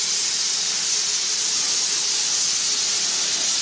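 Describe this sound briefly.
Plasma arc torch of a CNC beam-coping machine cutting a steel H-beam.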